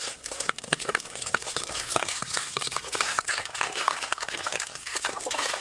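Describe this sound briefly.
Water poured in a stream into a plastic basin, splashing over a coiled snake's body and into the water gathering at the bottom.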